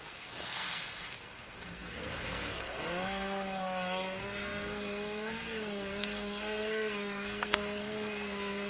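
Two-stroke chainsaw starting up, its pitch climbing for about a second, then held at steady high revs with small dips, cutting through the sea ice around a frozen-in boat.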